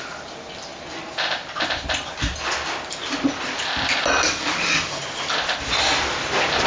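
Metal spoon clinking and scraping against a stainless steel bowl while eating soup, in short scattered clinks, with the sharpest ones about halfway through and near the end.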